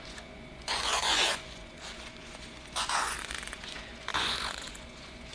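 Nylon cable tie being zipped tight around a bundle of folded tissue paper: three short ratcheting rasps, about a second apart or more.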